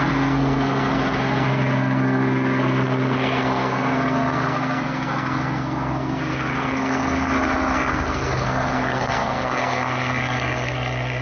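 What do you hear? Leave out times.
Crop-spraying helicopter flying low and passing close: loud rotor chop over a steady engine hum. It fades as the helicopter moves away.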